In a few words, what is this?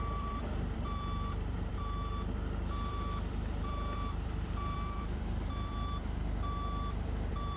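backup alarm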